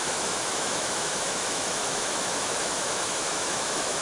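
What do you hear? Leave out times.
Water spilling over a low concrete weir on a river: a steady, unbroken rush of white water.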